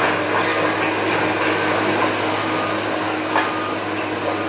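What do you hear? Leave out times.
Komatsu tracked excavator running steadily during a house demolition.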